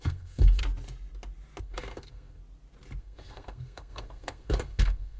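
Irregular small clicks and taps of hand-work inside a cassette deck's metal chassis as a screw and tool are handled in a tight spot, with two heavier knocks, about half a second in and near the end.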